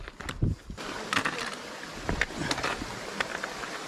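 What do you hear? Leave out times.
Hiking boots and trekking poles tapping and crunching on a stony mountain trail.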